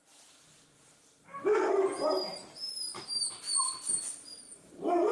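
A dog barking twice, once about one and a half seconds in and again near the end, with high thin whining in between.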